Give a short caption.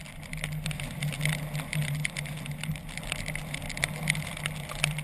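Jet ski engine droning steadily while it tows the sailing kayak through rough water, mixed with wind noise and spray and rain spattering.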